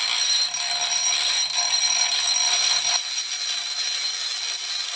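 Cordless Dremel rotary tool with a sanding drum spinning at speed against a pipe: a steady high-pitched whine over a grinding hiss. It is cutting a shallow groove about 1 mm deep into a smooth pipe so that a band clamp can grip.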